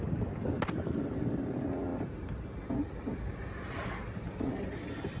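Steady road and engine noise from a moving vehicle, with one sharp knock about half a second in.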